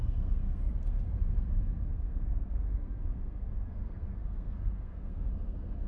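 Steady low rumble of a car's engine and tyres as it creeps forward at low speed, heard from inside the cabin with the driver's window open.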